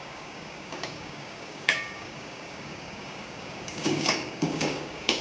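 Wire skimmer clinking against a metal pot and colander as boiled pempek are lifted out of the water: scattered clinks, one with a short metallic ring about one and a half seconds in, and a cluster of knocks near the end.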